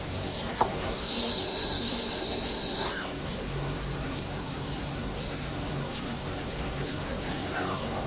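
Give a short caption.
Outdoor nature sound of scattered bird calls and short chirps.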